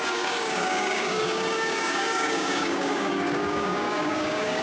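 A pack of winged lightning sprint cars racing on a dirt oval, several engines running at once at different pitches that slide up and down.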